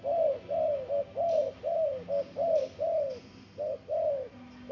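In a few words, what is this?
dove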